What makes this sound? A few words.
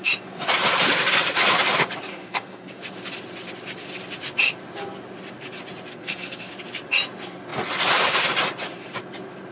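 foil wrapper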